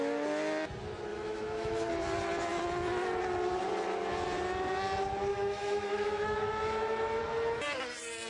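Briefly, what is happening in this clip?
Racing motorcycle engines at high revs, several at once, their pitch climbing and dropping as the bikes accelerate and brake through the corners.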